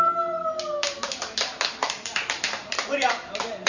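One long held vocal note, sliding up at the onset and easing slightly downward before it fades just over a second in, gives way to a small group clapping unevenly, with voices mixed in.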